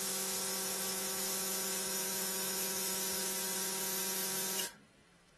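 Cordless nail airbrush spraying gel polish: its built-in compressor gives a steady hum under a hiss of air, and cuts off suddenly about four and a half seconds in.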